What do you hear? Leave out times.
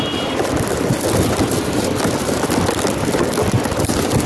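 Wind buffeting the microphone of a mobile phone hanging from a flying kite: a steady rumble with scattered light ticks and rattles.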